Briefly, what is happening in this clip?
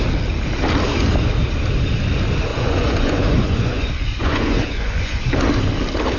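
Mountain bike descending a dirt trail: a steady rush of wind on the microphone over tyre noise.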